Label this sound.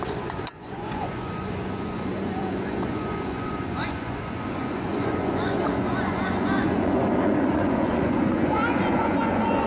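jet airliner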